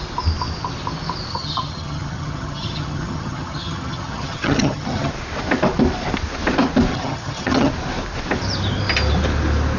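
Clutch pedal of a classic Alfa Romeo Giulia Super being pumped by foot to bleed the hydraulic clutch. Its pedal and linkage give a series of sharp knocks, some in pairs, about once a second between roughly four and eight seconds in. Birds chirp faintly near the start and again near the end, and a light ticking about four times a second runs through the first two seconds.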